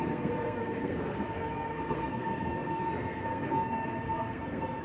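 KRL commuter electric train running slowly alongside the platform: a steady rumble with a constant high whine over it.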